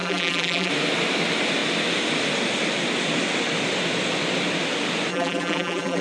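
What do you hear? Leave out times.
Steady rushing hiss with a faint hum from a stationary 500-series Shinkansen standing at the platform: the running noise of its on-board fans and equipment while it waits.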